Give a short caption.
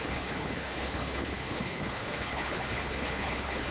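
Downtown street traffic: vehicles running and passing over a steady low rumble, with a thin steady whine and background voices.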